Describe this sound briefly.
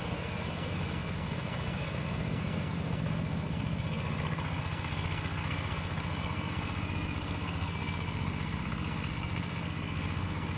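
Single-cylinder Changchai diesel engine of a tracked mini dumper running steadily as the machine drives across rough grass.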